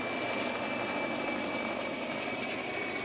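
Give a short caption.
Mi-2 helicopter flying low and manoeuvring, its twin turboshaft engines giving a steady high whine over the rush of the rotor.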